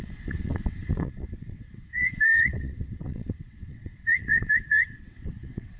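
A person whistling close by: two longer whistled notes, then about a second and a half later four short rising notes in quick succession, all at about the same pitch. A low rumble runs underneath.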